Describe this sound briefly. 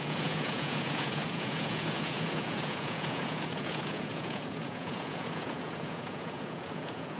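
Heavy rain on a car, heard from inside the cabin as the car drives along a wet road: a steady, pretty loud downpour, coming down in handfuls, over the low hum of the car.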